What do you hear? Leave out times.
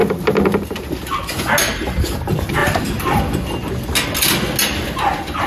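American Bully puppies giving short high whimpering cries in a kennel pen.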